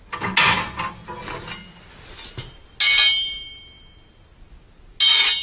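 Fireplace tool set being handled: metal tools clattering and scraping against each other, then two sharp metallic clanks, about three seconds in and near the end, that ring on briefly.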